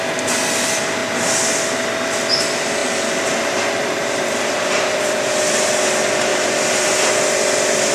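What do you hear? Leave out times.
Steady industrial machinery noise of a steel plant: a constant drone with several held tones over a wide hiss.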